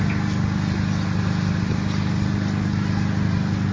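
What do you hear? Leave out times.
Steady low hum of a small engine running, with a few sharp clicks.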